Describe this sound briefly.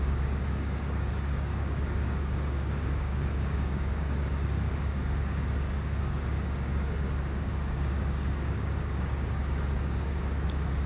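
A steady low droning hum with a constant rush of noise over it, unchanging throughout, with a couple of faint ticks.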